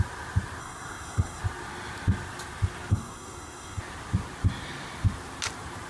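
Chandler and Price 10x15 platen press running, heard as short dull low thumps, often in pairs and about two a second, with one sharp click about five and a half seconds in.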